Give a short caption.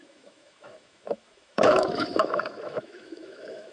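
Water gurgling and sloshing, picked up underwater by a camera in its housing.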